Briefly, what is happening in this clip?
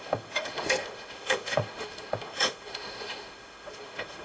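Irregular small metal clicks and taps as a flaring tool and its drilled clamp bar are taken off a freshly flared copper refrigeration tube.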